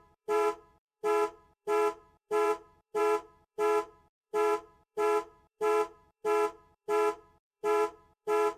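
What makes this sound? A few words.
car horn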